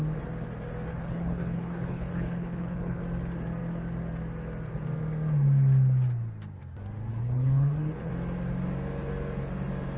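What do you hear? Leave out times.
Lada Niva's engine revving hard in the mud, heard from inside the cabin. The pitch climbs, holds high.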